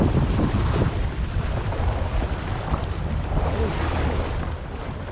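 Small waves washing and splashing over a rock ledge at the shoreline, surging near the start and again about three and a half seconds in, with wind buffeting the microphone as a low rumble.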